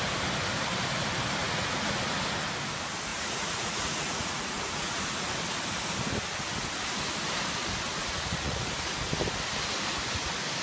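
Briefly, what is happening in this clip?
Waterfalls rushing, a steady, dense hiss of falling water whose tone shifts several times as the recording cuts from one falls to another.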